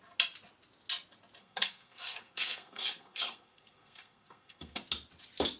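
Hand ratchet wrench clicking in short back-and-forth swings while bolts are loosened along the valve cover of a 454 big-block engine, with a few sharper metal clacks near the end.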